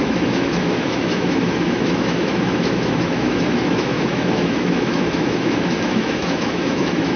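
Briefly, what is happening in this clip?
Steady low mechanical hum and rumble.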